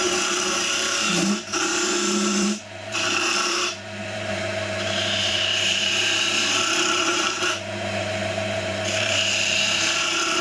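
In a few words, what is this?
wood lathe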